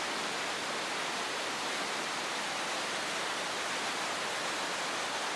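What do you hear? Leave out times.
Whitewater rapids rushing over and between boulders, a steady, even rush of water.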